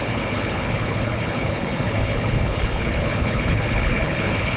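Sonalika 90 tractor's engine running steadily under load as it pulls a Claas Rollant 520 RF round baler picking up straw, a constant low drone with the baler's mechanical noise.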